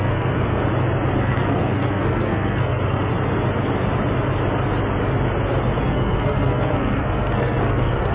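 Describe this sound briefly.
A ship's engine running steadily with a loud low drone, mixed with a constant rushing noise, heard from the deck of the vessel under way.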